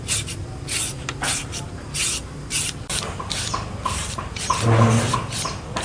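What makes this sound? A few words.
food preparation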